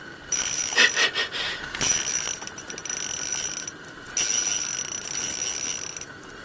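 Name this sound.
fishing reel drag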